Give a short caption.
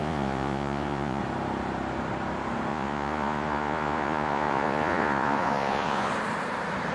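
Road traffic going by.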